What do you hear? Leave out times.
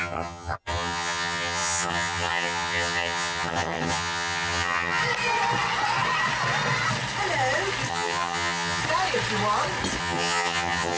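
A spoon stirring and scraping butter and minced garlic in a metal pot, with sharp clicks of the utensil against the pan.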